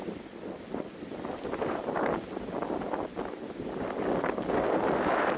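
Storm surf breaking and churning against a stone harbour wall in strong wind: a continuous rush of water and wind noise that surges with each wave and swells louder near the end.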